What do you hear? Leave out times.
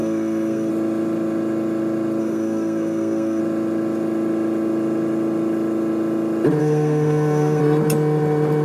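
Kubota excavator running with a steady engine and hydraulic drone.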